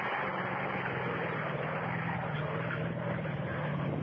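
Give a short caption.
Land Rover Defender 90's engine pulling under load up a steep grassy slope.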